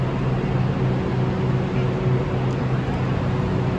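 Large vehicle engine idling nearby: a steady low hum.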